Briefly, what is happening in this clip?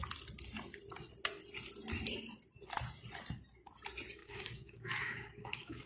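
A hand squishing and kneading wet gram-flour batter in a bowl: a run of irregular soft squelches and small clicks as water is worked into the besan.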